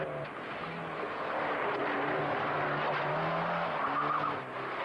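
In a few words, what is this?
rally car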